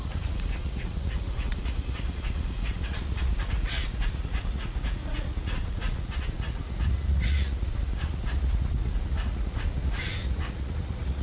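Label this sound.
bird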